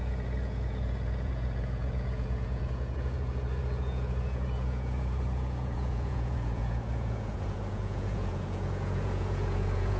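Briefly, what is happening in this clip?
Terex backhoe loader's diesel engine running as the machine drives through floodwater, growing louder as it approaches.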